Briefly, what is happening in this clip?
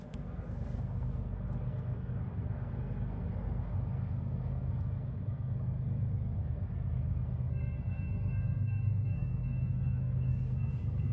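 Approaching BNSF freight train.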